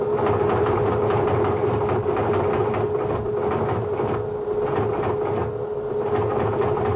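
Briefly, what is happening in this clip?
A TTY (teletypewriter for the deaf) printing an incoming typed reply: a rapid mechanical clatter over a steady hum.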